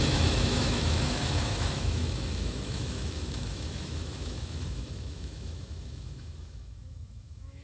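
A concert band's last loud chord dying away slowly over several seconds as it rings out in the hall, the low rumble lasting longest.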